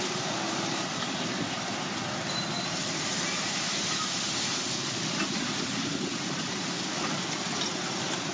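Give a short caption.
Battered banana fritters deep-frying in a wide pan of hot oil, sizzling steadily, with a low steady hum behind.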